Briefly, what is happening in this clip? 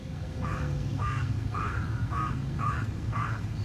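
A bird calling over and over in short harsh calls.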